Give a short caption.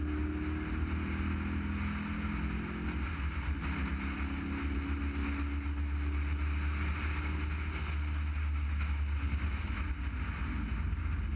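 Race car engine at speed, heard from an onboard camera on the car, its note rising and falling through the corners over a heavy low rumble.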